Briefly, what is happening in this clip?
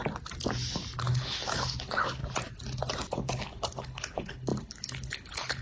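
A small dog eating soft, mushy food from a ceramic bowl: quiet, continuous chewing and smacking with many quick, irregular clicks.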